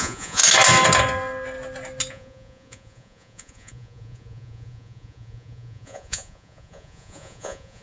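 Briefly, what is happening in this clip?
Metal hand tools clicking and rattling against engine parts.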